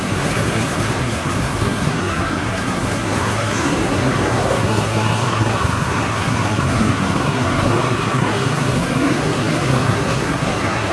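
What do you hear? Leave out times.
Steady street traffic noise with faint voices in the background.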